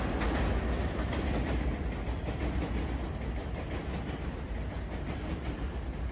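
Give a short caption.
New York City subway J train approaching and pulling into an elevated station.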